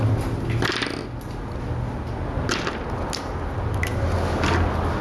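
Marker caps being pulled off and pushed back on: a few short, sharp clicks, the loudest a double click about a second in, over a steady low room hum.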